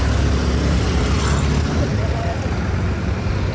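Steady low rumble of a motor vehicle's engine, with faint voices in the background.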